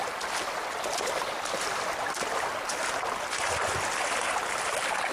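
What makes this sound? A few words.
river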